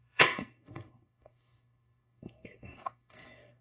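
Baseball cards being handled: a sharp tap or snap about half a second in, then softer clicks and card-on-card rustling as cards are slid from the front of the stack to the back.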